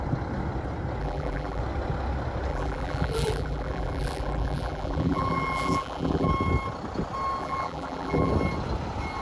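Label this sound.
dump truck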